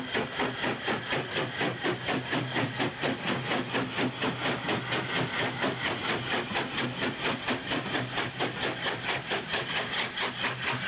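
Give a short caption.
LNWR 0-6-2T Coal Tank steam locomotive working a train past at close range.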